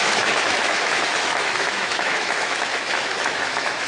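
Audience applauding, loudest at the start and easing off a little, after an award winner is announced.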